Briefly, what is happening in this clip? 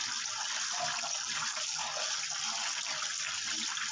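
Water running from a tap into a sink, in several short stretches broken by abrupt silences.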